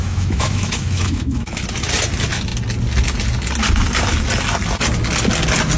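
Plastic candy wrappers crinkling and rustling as packets are grabbed and handled, in quick irregular crackles, with one dull thump about three and a half seconds in.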